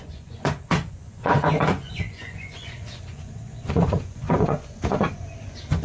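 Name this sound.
engine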